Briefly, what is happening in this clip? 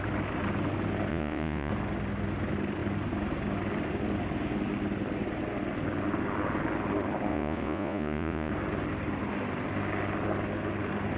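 UH-1Y Venom utility helicopter running low over the ground, its four-bladed rotor and twin turboshaft engines giving a steady drone. The noise holds a constant low hum and stays at an even level throughout.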